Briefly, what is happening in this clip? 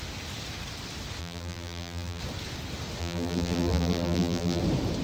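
Heavy rain pouring in a severe thunderstorm, a steady loud hiss.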